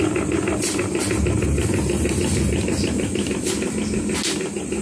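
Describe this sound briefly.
Electric standing fans running: a steady motor hum.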